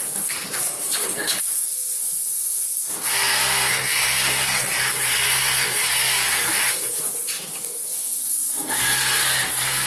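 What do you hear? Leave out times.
Juki AP-876 automatic pocket setter running at high speed in sewing cycles.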